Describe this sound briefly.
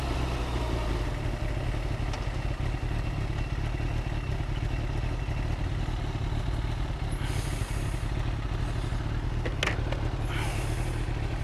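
Yamaha Thunderace's inline-four engine running steadily under way.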